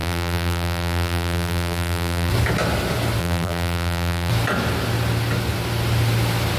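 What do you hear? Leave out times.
Steady low hum of workshop machinery with an even hiss.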